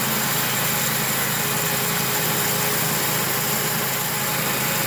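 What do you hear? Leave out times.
Portable band sawmill running steadily, its small engine driving the band blade as it cuts lengthwise through a log.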